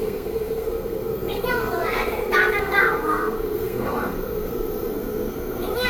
Jing'an Station, New taipei City - Soundwalk
from Hall MRT to MRT platform, Waiting for the train, Sony PCM D50 + Soundman OKM II
板橋區 (Banqiao), 新北市 (New Taipei City), 中華民國